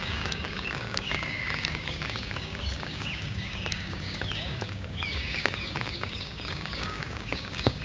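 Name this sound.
bird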